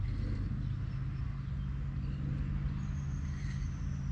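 A steady low mechanical hum, like a motor or engine running, holding level throughout.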